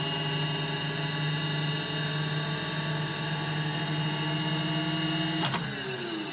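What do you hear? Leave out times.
Studer A80 reel-to-reel tape recorder running, heard through contact microphones on its chassis mixed with room sound: a steady hum of many tones from its motors and transport.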